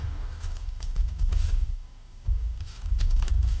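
Computer keyboard being typed on in short, irregular runs of keystrokes, with a low rumble underneath.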